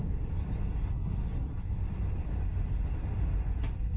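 Steam-hauled heritage passenger train running along the line, heard from inside the carriage: a steady low rumble of wheels and bogies on the rails, with a brief high squeal near the end.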